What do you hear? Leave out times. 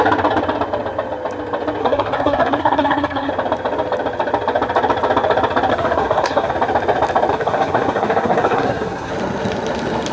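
Recorded diesel engine sounds from LokSound 5 DCC sound decoders, played through small EM2 speakers in OO gauge model trains.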